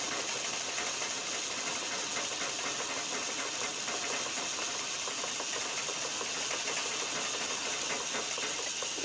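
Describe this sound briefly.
Metal lathe running steadily, its four-jaw chuck spinning, giving a constant mechanical rattle under a strong high hiss.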